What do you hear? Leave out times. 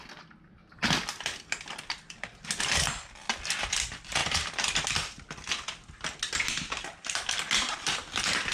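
La Sportiva hiking boots stomping on a plastic radio, its broken housing cracking and crunching and small plastic pieces rattling under the soles.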